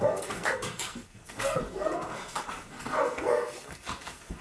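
A dog whimpering and barking in short repeated calls that bend up and down in pitch.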